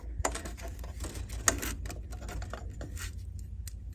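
Irregular light metallic clicks and taps as a new aluminum thermostat housing is set in place on the engine and its bolts are inserted by hand.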